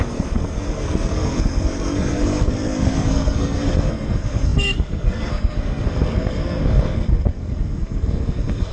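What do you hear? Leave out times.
KTM Duke's single-cylinder engine running under the rider with wind rushing over the microphone.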